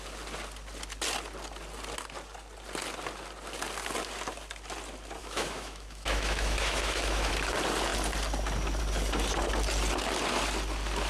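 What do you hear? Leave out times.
Large fan-palm fronds rustling and crunching as they are gathered, dragged and stacked, with many short crackles from the stiff leaves and stems.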